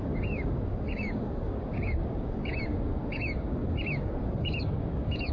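An oystercatcher calling: a run of about eight short, sharp piping calls, evenly spaced at a bit more than one a second.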